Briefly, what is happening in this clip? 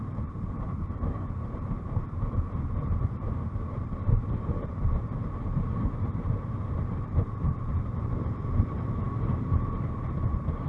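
Motorcycle cruising at a steady speed, heard from its onboard camera: the engine's even drone mixed with wind and road noise, with a constant thin whine above it.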